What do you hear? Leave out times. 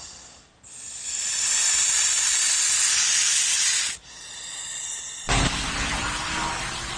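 A snake hissing.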